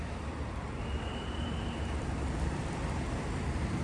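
Heavy Tata goods truck's diesel engine running as the truck rolls toward the listener, growing slowly louder as it approaches.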